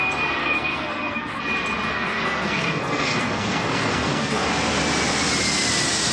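Airliner flying low overhead on its landing approach: a loud, steady engine roar that builds a little, with a high whine that slides down in pitch as it passes, about five and a half seconds in.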